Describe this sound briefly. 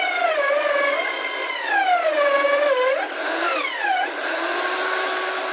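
Drill press boring a step drill bit through an MDF disc.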